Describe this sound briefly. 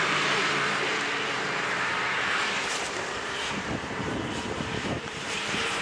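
Snowmobile engines running at speed, their note rising and falling.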